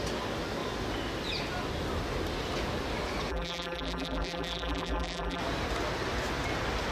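Steady outdoor background rush with a few short bird chirps scattered through, a small cluster of them about two and a half to three and a half seconds in.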